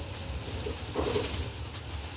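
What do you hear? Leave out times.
New World First Bus double-decker no. 6017 under way, heard from the upper deck: a steady low engine and road rumble.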